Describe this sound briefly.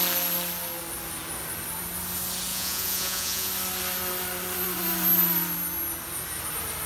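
OMPHOBBY M2 electric RC helicopter in flight.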